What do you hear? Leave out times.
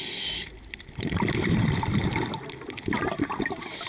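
Scuba diver breathing through a regulator underwater.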